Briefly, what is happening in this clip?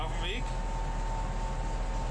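John Deere 5820 tractor's four-cylinder diesel engine running steadily at road speed, heard from inside the cab as a loud, even drone with a steady high whine over it.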